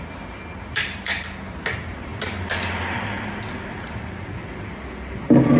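Light metallic clicks and clinks, about eight of them at uneven intervals over roughly three seconds, as parts are handled on a bare diesel engine block. Near the end there is a short, dull rustle as a sleeve brushes close by.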